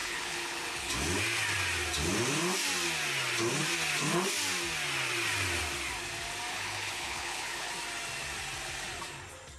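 Honda Prelude 2.2-litre four-cylinder engine, breathing through a freshly fitted AEM cold air intake with an open cone filter, idling and then blipped four times in quick succession about one to four seconds in, each rev rising and falling back, before it settles to a steady idle.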